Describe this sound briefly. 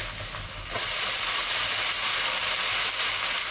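Low sizzle of frying in a wok as water spinach is added to the cooked chili-garlic paste and stirred.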